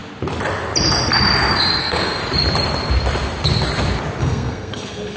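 Table tennis ball clicking off bats and table in a short rally that opens with a serve, with a few high squeaks from shoes on the wooden hall floor.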